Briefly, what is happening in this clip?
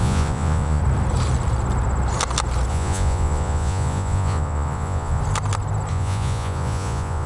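Outdoor background noise with a steady low rumble and a few faint clicks.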